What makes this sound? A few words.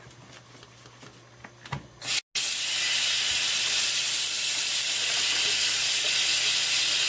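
faucet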